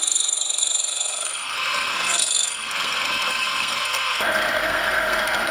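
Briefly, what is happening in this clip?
Milling machine cutting gear teeth with a gear cutter into a blank turned by a dividing head: a steady metallic whine with high ringing tones.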